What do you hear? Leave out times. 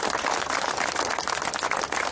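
Small group of people applauding, with many overlapping hand claps that run on steadily.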